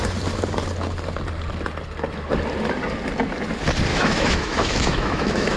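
E-mountain bike ridden down a rough enduro trail: tyre noise on dirt with a dense clatter of knocks and rattles from the bike. A steady low hum underneath stops a little under two and a half seconds in.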